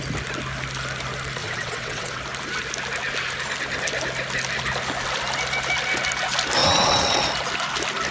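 A baitcasting reel winds a topwater lure across the river surface: the lure gurgles softly over a steady low hum. About six and a half seconds in, a brief high bird call sounds over it.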